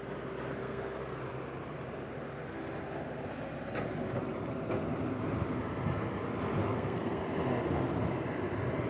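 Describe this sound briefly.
Komatsu PC120-5 crawler excavator running and digging in soil.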